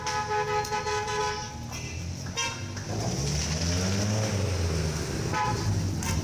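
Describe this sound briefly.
Street traffic.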